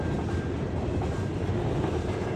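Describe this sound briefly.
Double-stack intermodal freight cars rolling past close by: a steady rumble of steel wheels on rail with a running clickety-clack over the rail joints. A thin steady high tone runs through much of it.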